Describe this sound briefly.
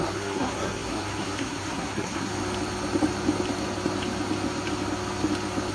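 Thick ogbono and okra soup bubbling under a glass pot lid, with small soft pops over a steady low hum.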